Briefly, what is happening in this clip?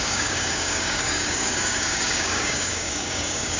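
Brazing torch flame hissing steadily as it heats a copper liquid-line joint.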